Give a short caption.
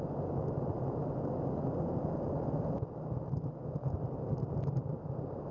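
Electric skateboard's wheels rolling fast over asphalt, a steady, loud rumble with wind noise on the board-mounted microphone.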